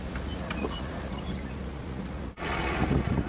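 Steady low noise of wind and rain on a vehicle, with a few sharp ticks. A cut a little under two and a half seconds in brings louder, gusting wind on the microphone.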